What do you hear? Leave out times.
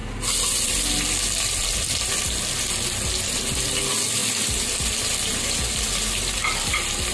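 Sliced onions sizzling in hot ghee in a pressure cooker, stirred with a wooden spatula that clicks and scrapes against the pan.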